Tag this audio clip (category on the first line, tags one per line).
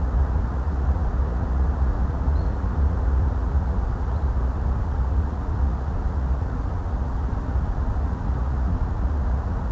Soundscapes > Nature
meadow
soundscape
phenological-recording
alice-holt-forest
field-recording
natural-soundscape
nature
raspberry-pi